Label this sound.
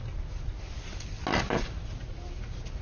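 handling noise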